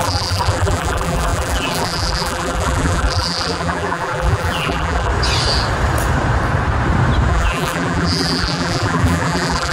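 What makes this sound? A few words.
animal chirp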